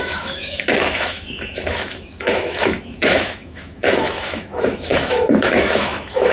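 Hands mixing raw chicken pieces into a thick masala marinade in a bowl, with no water added: an irregular series of soft, wet handling sounds.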